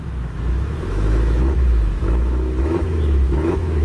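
Peugeot 3008's aftermarket exhaust, fitted with remote-controlled on/off valves, giving a loud, deep rumble as the engine is revved up and down again and again.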